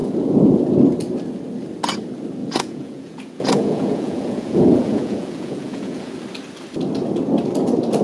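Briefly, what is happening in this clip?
Thunderstorm: steady rain with rumbling thunder that swells several times, and a few sharp clicks of close drops.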